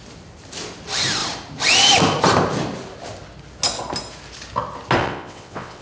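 Cordless drill driving screws into the wooden frame of a roof window, run in two short bursts about a half and one and a half seconds in; the second and louder one has a whine that rises and falls in pitch. A few sharp clicks and knocks follow.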